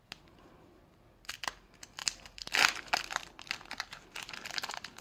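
Foil wrapper of a 1990 Leaf baseball card pack crinkling and tearing as it is pulled open by hand, in irregular crackles that start about one and a half seconds in and peak near three seconds. The packs are tightly sealed, as if super glued, and tough to open.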